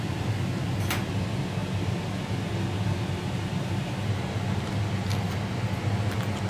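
Steady low hum of a ventilation fan, with a few light clicks of cutlery against a plate, the clearest about a second in.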